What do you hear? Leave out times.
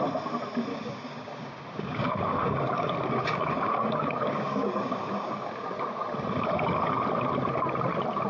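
Scuba regulator exhaust heard underwater.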